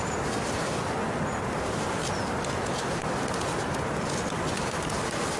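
Knife whittling a wooden stick, carving a round reduction: faint scraping with a few sharp clicks of the blade on the wood, the loudest about three seconds in, over a steady background hiss.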